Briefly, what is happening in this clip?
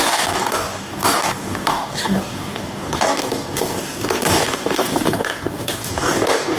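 Plastic lunch container and its small sauce cup being handled and the lid pressed on.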